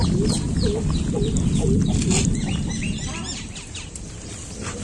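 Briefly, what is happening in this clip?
Chickens.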